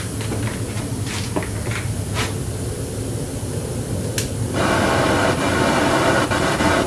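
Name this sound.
gas torch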